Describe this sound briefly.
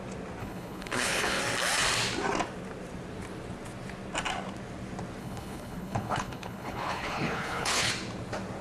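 Cordless drill/driver with a hex bit running bolts into a scroll saw's arm assembly, in several short bursts of motor whirring that stop and start, the whine wavering in pitch. A few light clicks of handling fall between the bursts.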